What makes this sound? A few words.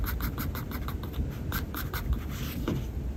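pencil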